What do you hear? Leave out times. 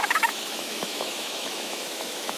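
Footsteps crunching and scuffing on a rocky, gravelly trail, with rustling and sharp clicks.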